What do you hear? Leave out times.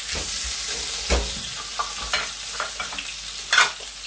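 Sliced red onion, ginger and garlic sizzling in hot oil in a wok while tongs stir them, clicking and scraping against the pan several times.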